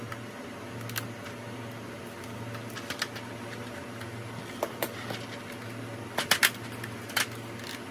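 Clear plastic keycap case being tilted and handled, with scattered light clicks and rattles from the case and the keycaps inside it; the loudest is a quick run of three clicks about six seconds in. A faint low hum pulses about once a second underneath.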